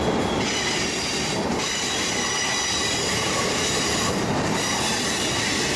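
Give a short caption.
Freight cars rolling past on steel wheels: a steady rolling rumble with a high-pitched squeal from the wheels.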